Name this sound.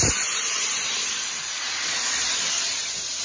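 steam locomotive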